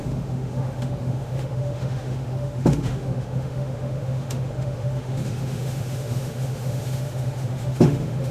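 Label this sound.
meat mixer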